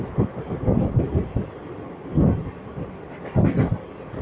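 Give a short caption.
Moving express train heard from an open coach doorway.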